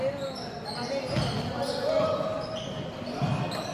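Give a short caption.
Basketball game in a large sports hall: a basketball bouncing on the hardwood court, a few brief high sneaker squeaks, and players and spectators calling out.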